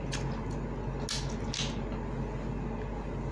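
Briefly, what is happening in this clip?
Close-up eating sounds.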